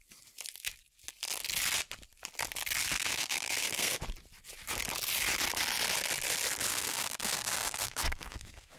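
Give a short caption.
Hook-and-loop (Velcro) circles being peeled apart right at the microphone: a dense, crunchy crackling rip.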